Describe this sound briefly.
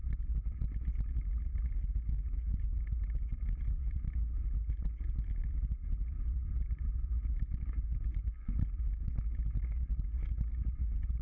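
Mountain bike rattling at speed down a rocky forest trail, heard through a bike-mounted camera: a constant low rumble of vibration and wind on the microphone, thick with clatter and sharp knocks from the rough ground, over a steady high buzz.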